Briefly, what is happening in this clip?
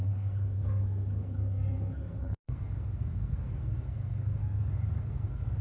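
Steady low rumble of boats moving on open water.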